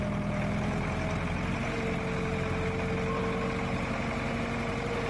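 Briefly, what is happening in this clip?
JCB Model 4 backhoe loader's diesel engine running steadily while the backhoe arm and bucket are worked. Over it a wavering whine from the hydraulics rises and falls as the boom moves.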